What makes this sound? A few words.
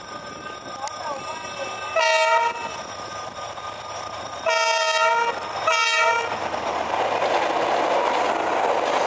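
passenger train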